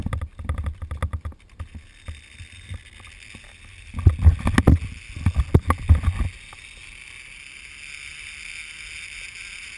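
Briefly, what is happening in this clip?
Caving gear working along a steel-cable tyrolean traverse: metal hardware on the cable scraping, rumbling and clattering, with gear and glove rubbing near the helmet-mounted camera.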